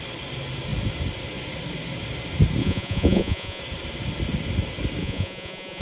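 Steady background hiss with a few low, dull bumps near the middle.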